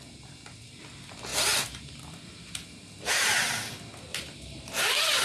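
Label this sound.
drill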